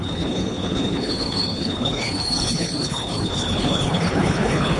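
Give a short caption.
City midibus driving off along the road.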